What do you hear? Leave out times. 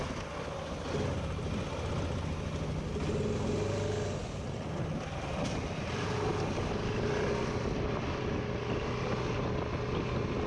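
Off-road vehicle engine running under varying throttle, its pitch rising and falling, over a steady rushing noise.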